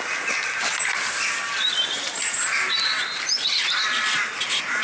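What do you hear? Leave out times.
Crow-family birds calling harshly again and again, with smaller birds chirping higher up, over a steady outdoor hiss and a few sharp knocks of handling.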